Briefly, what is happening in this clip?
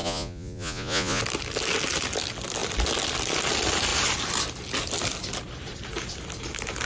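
Rolled diamond painting canvas with its plastic cover film crinkling and rustling as it is handled and unrolled by hand.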